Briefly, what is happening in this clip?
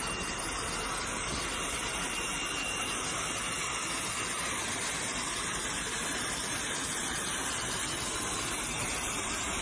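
Helicopter cabin noise heard from on board: a steady, loud rush of engine and rotor noise.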